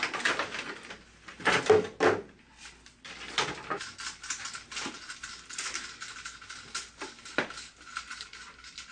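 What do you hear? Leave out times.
Nail supplies being unpacked and set down on a table: small plastic jars, bottles and tools clicking and clattering, with plastic packaging rustling.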